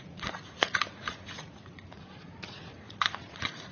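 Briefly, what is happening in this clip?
Handheld plastic single-hole paper punch snapping through white paper: a few sharp clicks.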